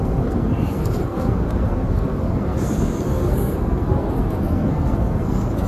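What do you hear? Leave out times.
Steady city street background: a low traffic rumble with distant voices.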